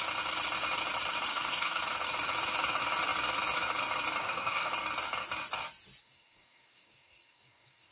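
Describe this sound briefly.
Wilesco D6 model steam engine running with a steady hiss.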